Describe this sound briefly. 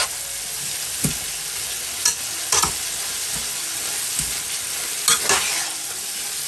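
Cabbage and green beans sizzling in a frying pan while a spatula stirs and turns them.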